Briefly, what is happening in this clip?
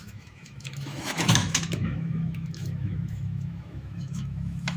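Hands handling a bare LED TV panel and its cables: scattered clicks and small knocks.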